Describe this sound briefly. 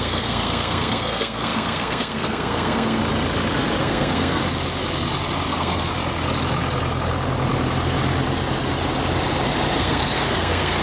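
Vintage tractor engines running as the tractors drive past one after another. The engine note shifts each time a different tractor comes by.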